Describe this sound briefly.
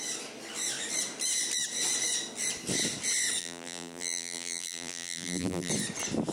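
A flock of sun conures screeching and squawking without a break, many birds calling over one another, with a few brief wing flaps in between.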